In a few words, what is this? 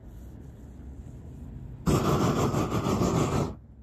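propane torch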